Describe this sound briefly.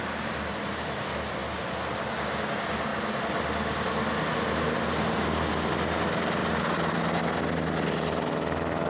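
Scania V8 tractor unit's diesel engine running under load as the truck drives away, its note easing off briefly a few times. Road traffic passes as well.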